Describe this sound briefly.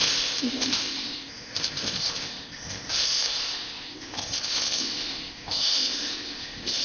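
MIG welder stitch-welding a car's sheet-steel rocker panel.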